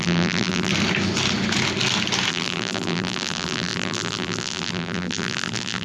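Clear plastic toy packaging crinkling and rustling as it is handled, with many small irregular crackles.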